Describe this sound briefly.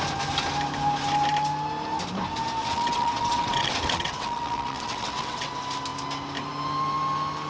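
Mitsubishi Lancer Evolution X rally car's turbocharged four-cylinder engine heard from inside the cabin at full stage pace.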